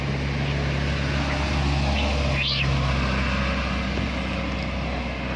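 Steady low mechanical hum, engine-like, with a short high-pitched sound about two and a half seconds in.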